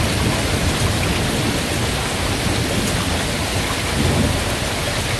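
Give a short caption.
Thunderstorm: steady rain falling.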